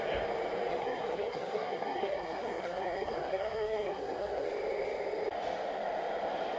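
Radio-controlled scale Kenworth truck driving steadily, its onboard sound unit giving a constant engine-like running noise.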